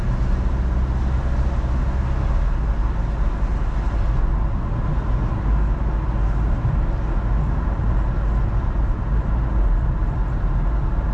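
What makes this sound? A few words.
car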